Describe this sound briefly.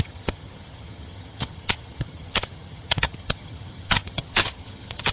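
Static on an analog FPV video link as recorded by the goggles: a steady hiss and hum broken by sharp irregular crackling clicks.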